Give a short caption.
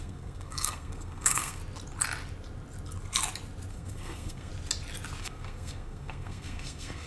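Close-miked crunching and chewing of crunchy food.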